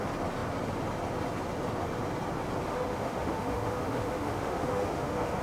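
Textile mill machinery running: a steady, even mechanical drone with a faint held tone, from fabric-processing roller machines.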